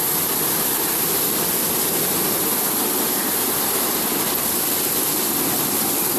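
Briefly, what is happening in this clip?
Automatic rollover car wash gantry running over a car, its rotating brushes and water spray making a steady wet hiss.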